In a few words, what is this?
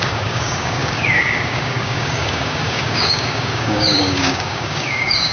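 animal chirps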